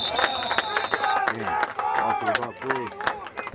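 Referee's whistle held on one steady high note, stopping about one and a half seconds in, as the play is blown dead after a tackle. Spectators shout and clap throughout, with many sharp claps.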